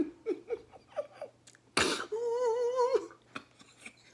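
A man's muffled giggling through a hand held over his mouth, short bursts falling in pitch about four a second. About two seconds in comes a sudden loud burst of breath, then a long wavering moan of delight over food.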